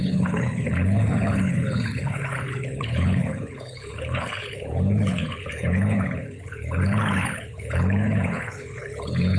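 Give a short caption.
Longboat's outboard engine running with a steady low hum.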